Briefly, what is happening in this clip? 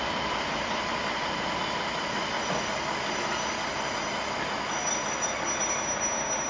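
Diesel railcar engine running steadily in a station.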